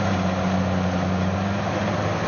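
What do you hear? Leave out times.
Kubota DC60 and DC1115 rice combine harvesters working through standing rice: a steady diesel engine drone with the hum of the cutting and threshing machinery.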